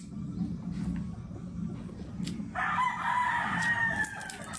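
A rooster crows once about halfway through, a single drawn-out call of about a second and a half that falls away at the end; it is the loudest sound. Under it are light scattered clicks of crab shell being picked apart and a low steady hum.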